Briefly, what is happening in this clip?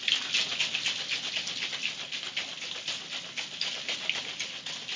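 A small plastic shaker cup being shaken fast by hand, the powdered supplement and water sloshing and knocking inside to mix.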